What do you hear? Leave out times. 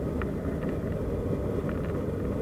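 Steady low drone of a turboprop airliner's engine and propeller, heard from inside the passenger cabin in cruise.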